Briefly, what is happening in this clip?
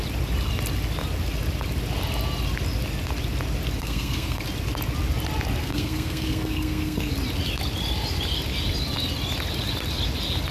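Shallow paddy water sloshing and trickling as hands work through the flooded mud, with light rain falling on the water and scattered sharp ticks and splashes.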